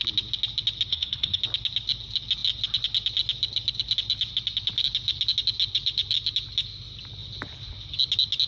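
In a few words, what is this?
frog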